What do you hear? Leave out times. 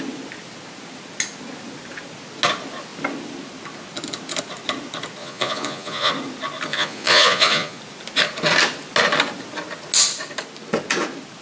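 3D-printed plastic clamp parts being handled and fitted onto a steel flat bar: irregular small clicks, taps and rubbing.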